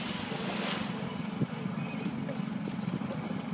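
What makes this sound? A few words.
splash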